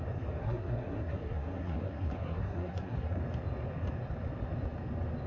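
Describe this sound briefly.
Steady rolling rumble of O-gauge model freight wagons' wheels on the track, heard close up from a camera riding on the train, with occasional small clicks.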